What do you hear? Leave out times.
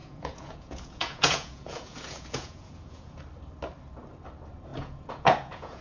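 Hands handling and opening a metal tin box of hockey cards: scattered clicks, knocks and scraping, with short stretches of rustling.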